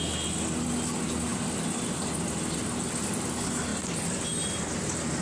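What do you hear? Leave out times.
Steady machine hum over an even rushing noise.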